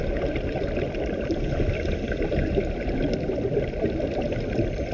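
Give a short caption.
Muffled underwater ambience heard through a GoPro's waterproof housing: a steady, low rush of moving water, with a few faint clicks.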